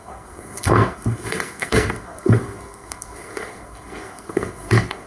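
Several sharp knocks and taps on a plastic cutting board as a raw chicken is cut up with a knife and handled, spaced out over a few seconds, with soft handling sounds between them.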